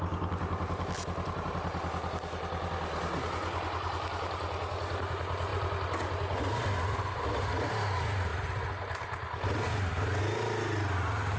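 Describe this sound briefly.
Honda CL500's 471 cc parallel-twin engine running as the motorcycle is ridden at low speed.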